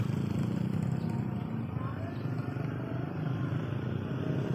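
Steady low engine rumble from a motor vehicle running.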